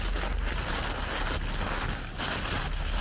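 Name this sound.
plastic bag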